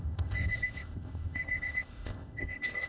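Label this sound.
car chime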